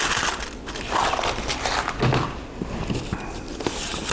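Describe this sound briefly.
Handling noises of a small cardboard box of brass paper fasteners being opened and a fastener picked out.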